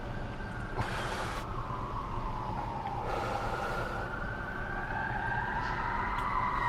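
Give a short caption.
An emergency-vehicle siren wailing.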